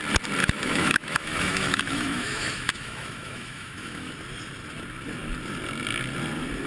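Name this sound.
dirt bike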